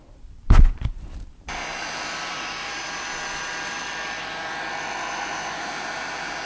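A single loud thump just under a second in, then from about two seconds in a heat gun's fan blowing steadily, a whirring hiss with several fixed tones in it, heating the foam so it sticks without glue.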